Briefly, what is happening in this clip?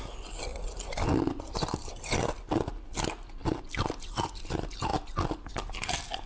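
Thin clear ice being bitten and chewed close to the microphone.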